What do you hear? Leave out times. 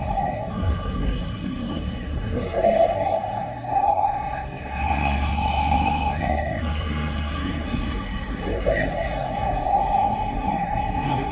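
Japanese fire vehicle siren wailing: the pitch falls.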